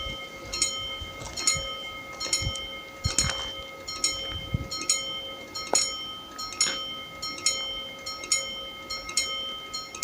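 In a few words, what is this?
level crossing bell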